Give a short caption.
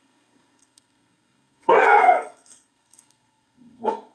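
Dog barking.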